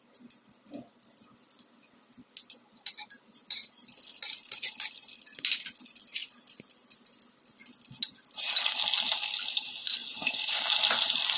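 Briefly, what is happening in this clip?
Hot oil in an aluminium pressure cooker crackling and popping.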